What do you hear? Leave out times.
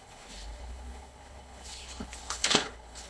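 Scattered light clicks and clacks of seashells and a plastic glue gun being handled and set down on the shell-covered canvas.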